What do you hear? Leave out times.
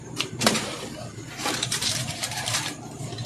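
Scattered sharp clicks and snips of pliers working thin wire on a ferrite-ring coil assembly.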